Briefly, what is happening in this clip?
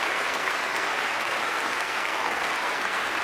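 Audience applauding steadily after an orchestral performance.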